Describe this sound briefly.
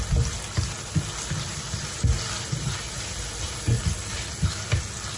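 Sliced mushrooms frying in butter and oil, sizzling steadily.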